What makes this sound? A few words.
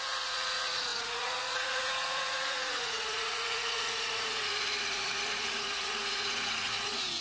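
angle grinder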